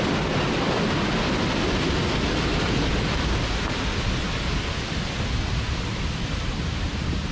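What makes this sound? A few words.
rushing water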